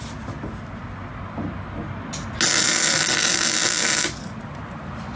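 Wire-feed welder tack-welding a square steel tube brace: a loud steady buzz that starts about halfway through and cuts off sharply after about a second and a half.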